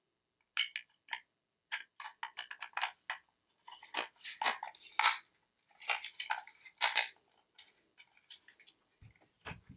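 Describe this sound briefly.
Hard plastic housing of a DeWalt 20V Max battery pack being handled and pressed back together.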